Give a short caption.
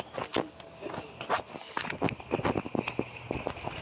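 Footsteps walking across grass, gravel and paving stones: an irregular run of soft crunches and sharp clicks.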